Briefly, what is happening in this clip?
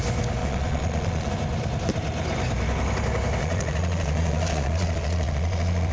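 Scania OmniLink CL94UB city bus heard from inside the passenger cabin.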